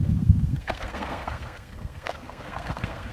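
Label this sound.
wind and water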